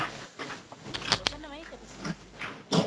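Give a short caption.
Indistinct voices coming over a video-conference audio line, in short broken bursts.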